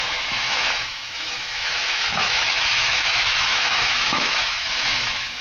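Moringa leaves frying with onions and moong dal in a pan over a low flame: a faint, steady sizzle as they are stirred, with a couple of brief ticks of the spoon against the pan.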